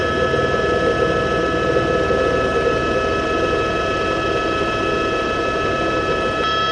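Steady drone of a helicopter's turbine engine and rotors with a high whine of several constant tones, as heard from the aircraft filming from the air. The sound shifts slightly about six and a half seconds in.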